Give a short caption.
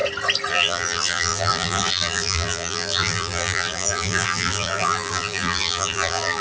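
Water trickling and dripping in a small artificial-rock tabletop fountain, over a steady low hum.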